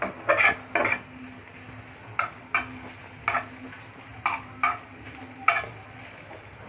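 Chopped onions frying in oil in a pan, stirred with a metal spatula: about ten irregular strokes of the spatula against the pan over a faint, steady sizzle.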